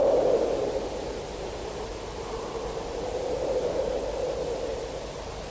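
The end of a lo-fi black metal rehearsal tape: a noisy, distorted sustain dies away, leaving steady tape hiss.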